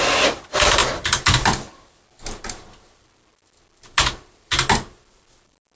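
Computer keyboard typing, quiet key clicks in short scattered bursts with pauses between them.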